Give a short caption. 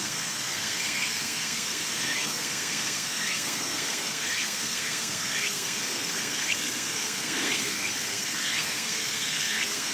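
Outdoor ambience: a steady high, insect-like buzz.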